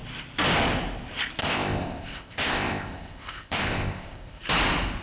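Sledgehammer striking a door again and again, about one heavy blow a second, each ringing out and dying away before the next; the door does not give.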